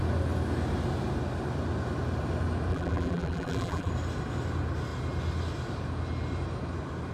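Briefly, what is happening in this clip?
Trinity Railway Express diesel commuter train passing.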